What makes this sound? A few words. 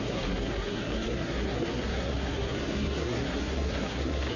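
river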